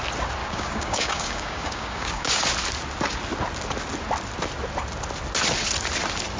Soundscapes > Nature
Winter Walk at Interlochen Arts Academy
Walk through Interlochen Center of the Arts in the Winter, kicking snow and walking on slush.
footsteps, michingan, winter